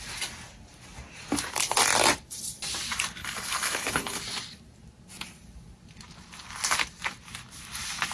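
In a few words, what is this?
label printer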